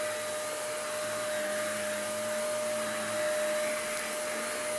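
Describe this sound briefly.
Bagless upright vacuum cleaner running steadily on carpet, its motor whining at a constant pitch.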